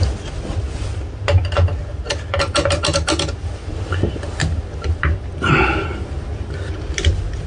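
Small metal clicks and taps from a hand tool working at the wheel cylinder on a 1956 Ford Consul's rear drum-brake backplate, checking parts that feel tight and may be gummed up. There is a quick run of clicks about two and a half seconds in, scattered single clicks, and a couple of brief rustles.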